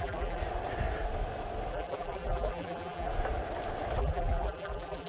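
Bajaj Avenger 220's single-cylinder engine running at low speed on a rough dirt track, with road and wind noise. Low thumps about a second in and again near four and a half seconds as the bike jolts over bumps.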